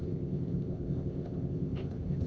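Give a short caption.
Steady, loud low rumble of background noise, with a few faint voices in the background.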